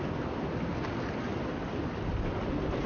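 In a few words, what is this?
wind and surf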